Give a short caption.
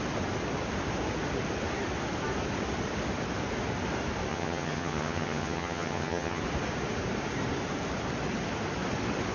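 Steady rushing noise at an even level, with no distinct events.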